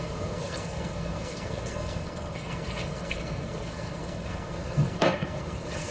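Dove meat frying in oil with a low steady sizzle, a sharp click about five seconds in, then a louder sizzling hiss near the end as white cooking wine is poured into the hot pan.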